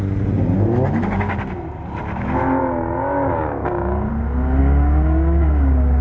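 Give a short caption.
Motor vehicle engines running.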